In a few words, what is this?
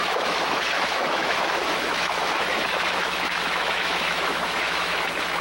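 wading splashes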